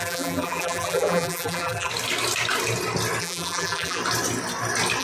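Water running steadily from a tap into a sink while hands are washed under the stream, with a brief louder sound about a second in.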